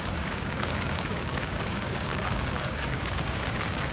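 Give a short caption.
Steady rain falling on a wet city street, with a low, continuous rumble of traffic underneath.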